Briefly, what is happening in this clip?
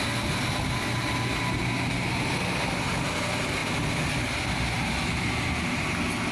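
Adelaide 3000 class diesel railcar moving slowly past along the platform, its diesel engine running under steady wheel-on-rail noise with thin high-pitched whines.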